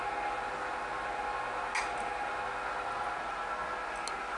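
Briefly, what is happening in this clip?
Steady background hum of a kitchen.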